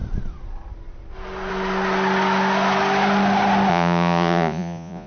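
A car doing a burnout: tyres spinning and squealing while the engine holds steady high revs for about three seconds, then cutting off abruptly.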